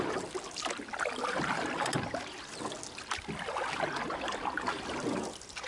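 Water churning and sloshing against a camera housing held under or at the surface of a pool, heard muffled, with a few sharp clicks, the loudest about two seconds in.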